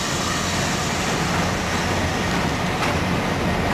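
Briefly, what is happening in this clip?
Inside the cab of an EMD FL9 diesel locomotive under way: the EMD 567 prime mover runs steadily under wheel and rail noise as the train crosses a steel truss bridge.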